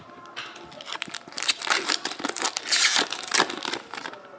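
Foil trading card pack wrappers being crinkled and torn open by hand, in quick irregular crackles, with a louder burst of crinkling about three seconds in.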